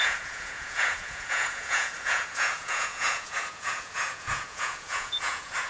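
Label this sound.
model steam locomotive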